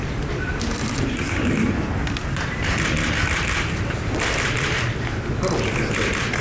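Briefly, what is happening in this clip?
Indistinct murmur of voices in a large hall, with bursts of rapid camera shutter clicks at several moments.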